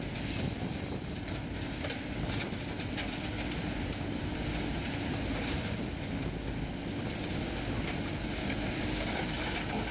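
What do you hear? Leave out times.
Diesel construction machinery, a Komatsu PC240 tracked excavator with Caterpillar machines, working a pile of demolition rubble: a steady engine drone under constant rattling and clatter.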